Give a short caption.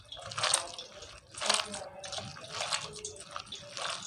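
A hand mixing and squeezing a wet batter of shredded potato and gram flour in a glass bowl.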